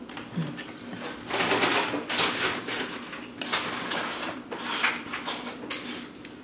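Metal spoon and fork scraping against a plate as food is cut and scooped, with a few sharp clinks, one about three seconds in and one near the end.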